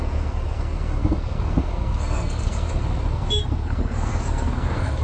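Vehicle engines running with a low, steady rumble, with a short high beep about three and a half seconds in.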